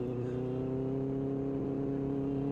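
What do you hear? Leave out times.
Benelli 600i's inline-four engine running at steady revs while riding.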